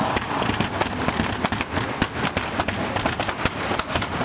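Plastic wheelie bin lids drummed on, a fast, uneven run of sharp hollow knocks improvising a beat.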